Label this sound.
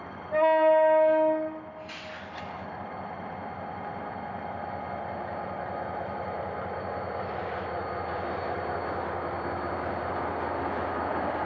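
diesel locomotive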